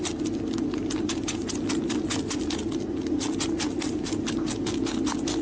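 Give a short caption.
Tabby kitten purring loudly right at the microphone: a steady, unbroken hum.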